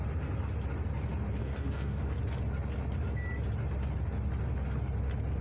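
Truck's diesel engine running steadily under way with road noise, heard from inside the cab.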